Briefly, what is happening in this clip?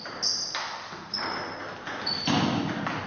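Table tennis rally.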